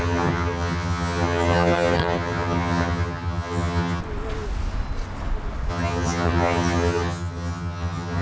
Soundscapes > Urban
20250312 JardinsMontbauV21 People Birds Chill
Birds, Chill, Jardins, Montbau, People